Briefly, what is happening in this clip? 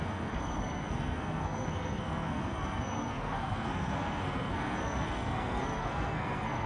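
Steady low rumble with an even hiss underneath: outdoor urban background noise, with no distinct event standing out.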